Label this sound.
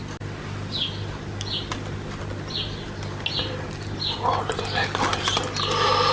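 bird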